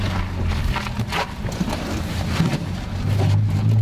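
Clicks and knocks of an old vehicle's driver door being opened and someone climbing into the seat, over a steady low hum that grows a little louder near the end.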